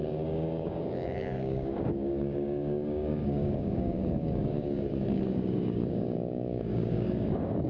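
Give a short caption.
Racing pit bike's single-cylinder engine, heard from on board, revving up and dropping back again and again as the rider accelerates out of and brakes into the corners. Wind noise runs underneath.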